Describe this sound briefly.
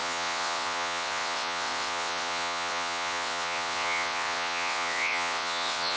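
Light rain falling in a steady, even hiss.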